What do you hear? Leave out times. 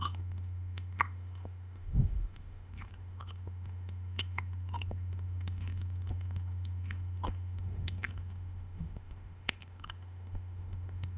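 Wet mouth sounds made right at a microphone: irregular clicks and sucking noises from lips and tongue, over a steady low hum.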